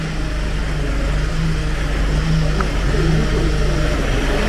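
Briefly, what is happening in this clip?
Road traffic.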